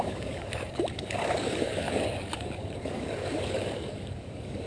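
Shallow waves washing over a pebble beach, with water splashing as a landed coho salmon is handled in the wash.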